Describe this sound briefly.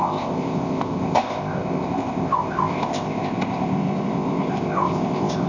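Heavy truck and motorcycle engines running past on a steep climb.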